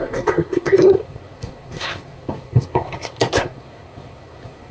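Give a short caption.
Large tailoring shears cutting through doubled cloth, a run of rasping snips as the blades work around a curve, with a few short pauses.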